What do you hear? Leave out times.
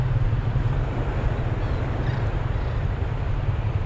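Wind rumbling on the microphone over low surf, with a few faint, short calls from the resting flock of shorebirds.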